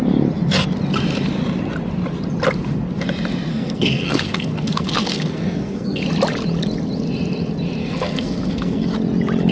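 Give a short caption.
Shallow seawater sloshing and light splashing, with scattered small clicks, as a hand digs down into the wet sand of a seagrass bed after a peanut worm. A steady low hum runs underneath.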